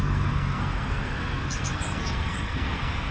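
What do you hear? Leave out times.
Outdoor ambience.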